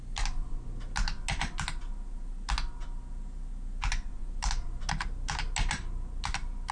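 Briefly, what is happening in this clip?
Typing on a vintage Maxi Switch magnetic reed keyboard with linear switches and original flat Comptech SA keycaps.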